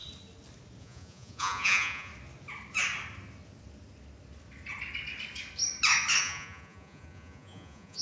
Den Haag, Netherlands - Birds fighting
Every evening around the same time there's a major dispute in our courtyard about which birds are going to sleep in which trees. Here's a short outtake (it goes on for ages). Crows, magpies, starlings and sometimes a blackbird. Seems like the current situation is encouraging birds and animals to take over the city more and more.
Recorded with a Soundfield ST350, Binaural decode.